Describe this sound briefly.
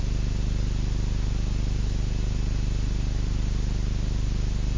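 Cessna 172's engine and propeller at reduced pattern power, a steady low drone under hiss, heard muffled through the cockpit intercom audio, with a faint steady high whine.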